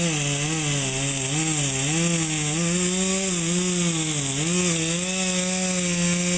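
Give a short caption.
Chainsaw cutting into the trunk of a Siberian elm, its engine pitch wavering up and down under load.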